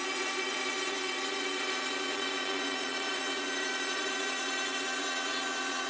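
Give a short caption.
A CNC stair router's 5-horsepower high-speed router motor runs with a steady whine while its bit cuts an open wooden stair stringer.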